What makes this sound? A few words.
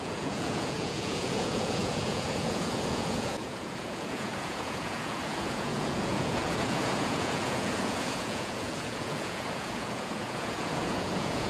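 sea waves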